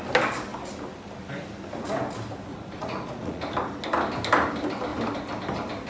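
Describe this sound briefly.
Foosball table in play: irregular sharp knocks and clacks of the ball and rods.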